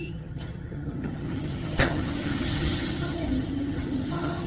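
Rail track-laying crane running with a steady engine drone while it carries a track panel, with a short high squeal right at the start and a sharp metallic clank about two seconds in.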